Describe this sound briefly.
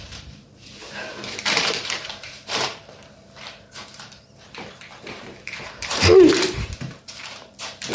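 Kitchen handling sounds while sponge cake batter is spread in parchment-lined baking tins with a spatula.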